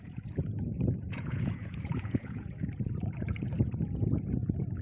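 Water sloshing and splashing irregularly in a shallow river, over a low rumble of wind on the microphone.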